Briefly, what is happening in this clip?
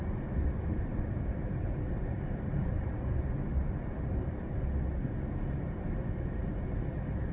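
Steady running noise of an E3 series Shinkansen train at speed, heard from inside a passenger car: an even rumble strongest in the low end, with a few faint clicks.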